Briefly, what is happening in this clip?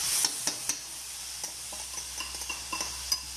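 A slotted metal spatula stirring and scraping a vegetable stir-fry of mung bean sprouts, chayote and cabbage in a metal wok. Repeated sharp clinks of the spatula against the pan sound over a steady sizzle.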